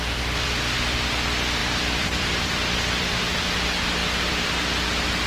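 Steady hiss with a low electrical hum beneath it: the noise floor of an old VHS camcorder sound track with no other sound on it.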